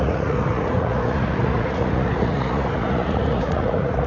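Steady wind rumble on the microphone under a constant low droning hum.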